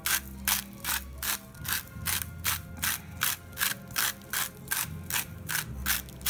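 Even, rapid clicking, about three sharp clicks a second, over a steady low hum.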